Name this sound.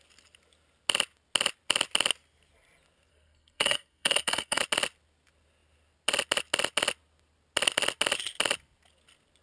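airsoft gun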